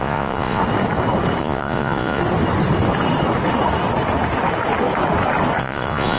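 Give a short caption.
Road traffic noise heard while travelling along a busy highway: a steady rush of engines and tyres.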